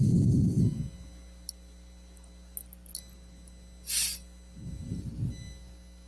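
Breath noise on a headset boom microphone: a low rush of air as someone breathes out, twice, with a few faint clicks and a short hiss between.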